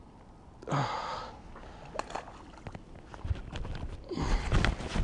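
Water splashing as a hooked bass thrashes at the surface while it is reeled in close to the bank, in uneven bursts that are loudest near the end.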